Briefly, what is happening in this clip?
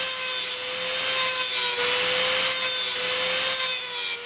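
Two short scrapes of a small hand file on the steel plier jaw.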